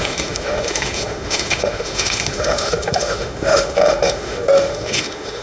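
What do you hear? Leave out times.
Washed rice being stirred with a spoon in a pot of boiling salted water, the spoon knocking against the pot at irregular moments.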